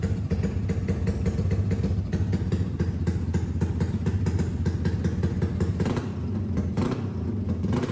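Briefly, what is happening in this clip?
Motorcycle engine running loudly and steadily.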